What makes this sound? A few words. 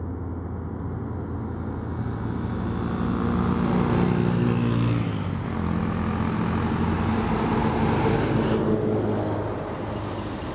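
truck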